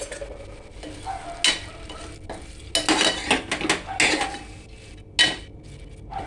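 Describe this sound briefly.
A steel spoon stirring dry moong dal curry in an aluminium pressure cooker pot, knocking and scraping against the metal sides in irregular clinks, about ten of them.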